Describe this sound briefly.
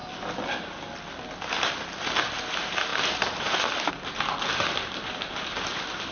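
Thick plastic bubble-wrap packaging crinkling and crackling as it is pulled apart and unwrapped by hand.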